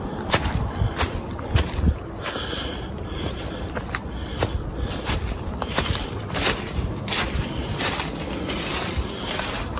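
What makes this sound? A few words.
traffic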